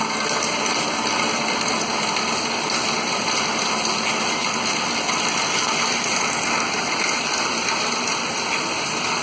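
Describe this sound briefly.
Steady rain falling on a pond and the wet ground around it: an even hiss with faint scattered drop ticks.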